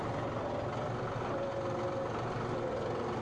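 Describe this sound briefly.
John Deere 5045E tractor's 2.9-litre three-cylinder diesel engine running steadily under load as the tractor drives in one of its C-range road-speed gears.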